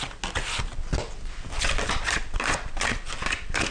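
A tarot deck being shuffled by hand: a run of quick card clicks and flicks that grows denser in the second half.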